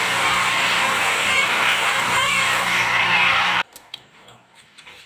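Diesel generator running loud and steady with a low hum, cutting off abruptly about three and a half seconds in. Afterwards a few faint clicks as buttons on a generator control panel are pressed.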